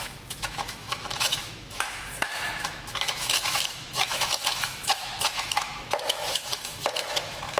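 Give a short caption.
Wire balloon whisk beating butter and palm sugar by hand in a stainless steel bowl: a fast, continuous run of clicking and scraping as the wires strike and drag against the metal, creaming the mixture.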